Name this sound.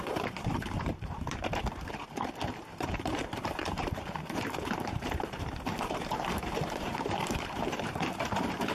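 mule hooves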